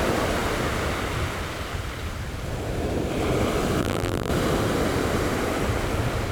新城村, Xincheng Township - the waves
Sound of the waves, The weather is very hot
Zoom H6 MS+Rode NT4